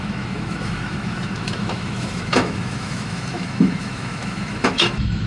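Leopard 2 tank's V12 diesel engine idling with a steady low hum, and a few sharp knocks of metal on the hull and hatches, the loudest near the end.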